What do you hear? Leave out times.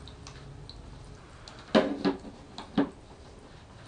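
Ultrasonic mist maker running submerged in a jar of water, its disc churning the surface into spattering, dripping droplets over a low steady hum.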